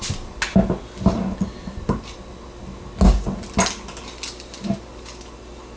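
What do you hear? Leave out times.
Spice containers and a measuring spoon being handled on a wooden counter.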